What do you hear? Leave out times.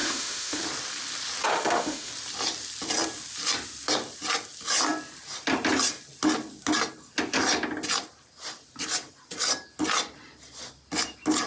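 Whole wheat flour being roasted in ghee in a steel kadhai, stirred with a perforated steel spatula.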